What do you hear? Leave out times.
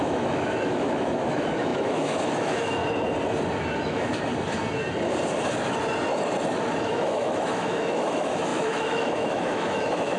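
Double-stack intermodal freight train passing at speed.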